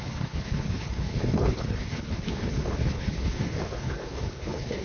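Wind buffeting the microphone, a steady low rumble, with a short spoken phrase about four and a half seconds in.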